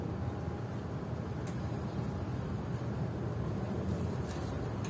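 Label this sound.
bus horn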